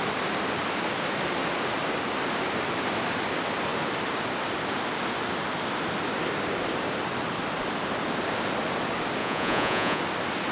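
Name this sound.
river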